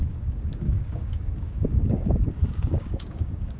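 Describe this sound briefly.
Wind rumbling on the microphone aboard a small boat drifting at sea.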